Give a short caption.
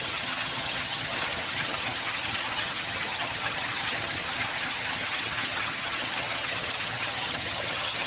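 Steady running, trickling water from the swimming pool, even and unbroken, with a low steady hum underneath.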